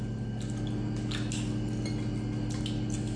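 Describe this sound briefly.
Crunching and chewing of crispy fried chicken skin and pork, with scattered clicks and the odd clink of cutlery on a plate, over a steady low hum.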